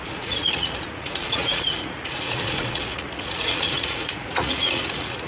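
Atlas TH54 lathe running slowly, its belts and pulleys turning with a steady low hum and a few short squeaks, as the work spins under a dial indicator to check runout.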